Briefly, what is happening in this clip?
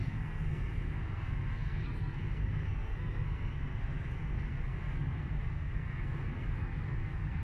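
Cabin noise inside a Siemens Modular Metro train running through a tunnel: a loud, steady rumble of wheels and running gear.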